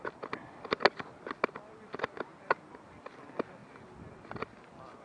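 A run of irregular short clicks and knocks, several a second, that stops after about four and a half seconds.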